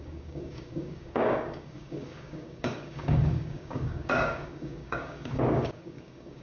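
Potato masher knocking against a glass mixing bowl while mashing boiled potatoes: about five sharp clinks at irregular intervals, each ringing briefly.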